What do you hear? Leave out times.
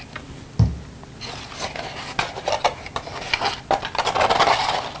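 Stiff cardstock pieces handled and pressed together by hand.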